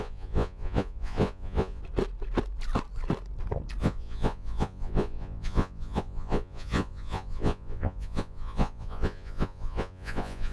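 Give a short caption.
Close, loud crunching of hard crushed ice being bitten and chewed in the mouth.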